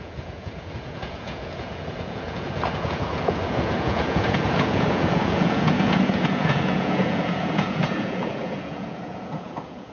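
A Southern Region 'Thumper' diesel-electric multiple unit passes: its diesel engine throbs and its wheels clickety-clack over the rail joints. The sound builds to a peak about halfway through and fades as the train goes away.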